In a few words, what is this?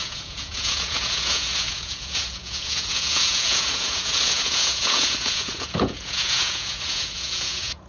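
aluminium foil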